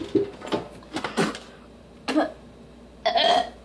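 A boy coughing and clearing his throat in short bursts while eating dry dog food, with crumbs still in his mouth; the loudest cough comes near the end.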